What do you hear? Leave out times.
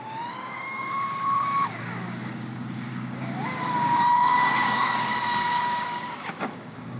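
Traxxas Spartan RC speedboat's brushless motor (Castle 1520 1600Kv) whining at speed.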